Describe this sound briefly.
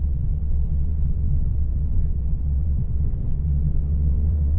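Volkswagen Mk6 GTI's turbocharged 2.0-litre four-cylinder engine and road noise heard from inside the cabin while driving: a steady low drone.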